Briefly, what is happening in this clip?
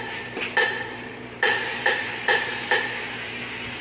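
Opening of a karaoke backing track played by the TJ Media TKR-305P player.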